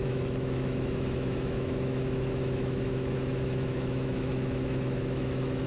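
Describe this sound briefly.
Cessna 182's piston engine and propeller at climb power just after takeoff, a loud steady drone heard from inside the cockpit. The pitch holds even throughout as the plane climbs and turns.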